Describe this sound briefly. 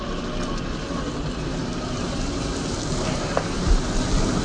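Traxxas TRX-4 Defender 1/10-scale RC crawler driving over loose pebbles and gravel: stones crunching and rattling under its tyres.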